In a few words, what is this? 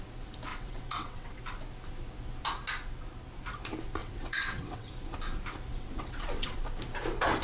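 cutlery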